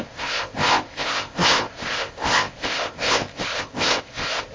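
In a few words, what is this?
handsaw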